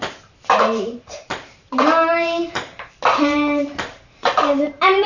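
A child's voice singing or vocalising in short held notes with gliding pitch, no clear words, with a few short taps between the notes.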